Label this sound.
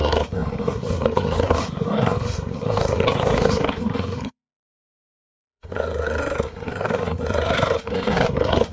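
cheetah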